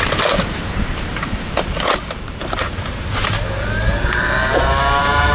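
Battery-powered Nerf dart blaster with its electric motor whirring steadily and a series of sharp clicks as foam darts are fired. Past the middle the motor whine rises in pitch.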